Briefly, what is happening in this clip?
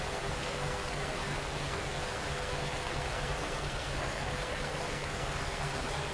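Steady recorded rain: an even, unbroken hiss of falling rain with no change in level. Faint steady tones sit underneath.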